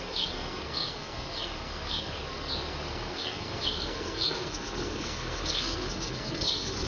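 A bird repeating a short, high chirp about twice a second at an even pace. From about halfway, other bird calls chirp in over it.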